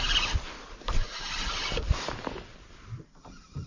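Spinning reel being wound against a hooked fish, a steady whirring hiss with a few handling knocks that dies away about three seconds in.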